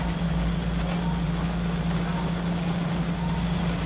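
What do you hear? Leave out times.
Steady low mechanical hum of a motorised arthroscopic shaver running while it debrides tissue inside the shoulder joint.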